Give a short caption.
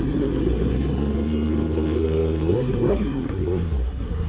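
Yamaha R1M's crossplane inline-four engine running through an Austin Racing GP1R exhaust while ridden, its pitch rising and falling several times.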